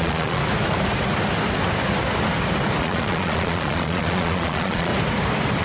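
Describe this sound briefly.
River water rushing over rocks and small cascades: a steady, even rush with no breaks.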